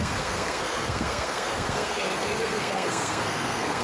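Many vertical water jets of a plaza fountain splashing back into a shallow pool: a steady rush of falling water.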